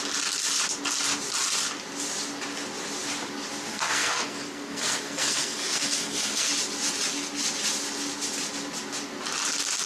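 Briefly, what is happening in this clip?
Plastic ham-maker bag crinkling and rustling as minced meat is pressed down into it inside a stainless steel ham press.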